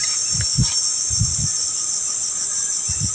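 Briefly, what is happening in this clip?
Forest insects, crickets or cicadas, keeping up a steady high-pitched chorus with a fine pulsing texture.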